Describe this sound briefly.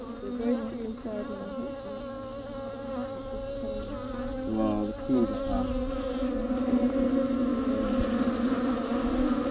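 Many bees buzzing steadily inside a hollow tree trunk, a continuous layered hum.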